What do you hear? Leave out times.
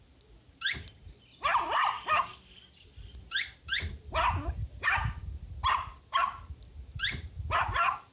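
Yorkshire terrier barking.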